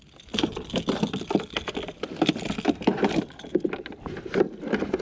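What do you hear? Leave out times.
Irregular knocks, thumps and rattles on a plastic fishing kayak's hull and deck as things are handled in the cockpit.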